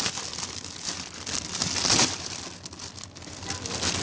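Clear plastic packaging bag crinkling as it is handled and pulled open, loudest about two seconds in.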